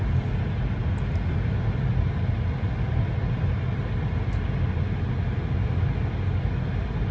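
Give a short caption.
Steady low rumble and hiss of a car's interior, even throughout, with a few faint light ticks.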